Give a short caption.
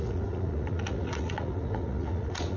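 Light plastic clicks and taps from plastic combs being fitted into an agarose gel casting tray.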